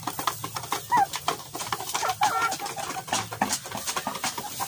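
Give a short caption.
Hens clucking while they feed, with many small irregular taps of beaks pecking at feed in a wooden trough.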